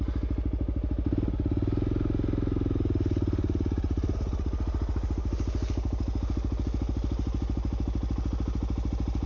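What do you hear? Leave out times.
Honda XR400 single-cylinder four-stroke dirt bike engine pulling hard at steady revs to carry momentum over an obstacle.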